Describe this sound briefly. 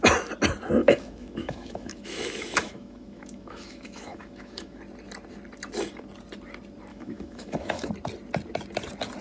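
A person eating close to the microphone: chewing.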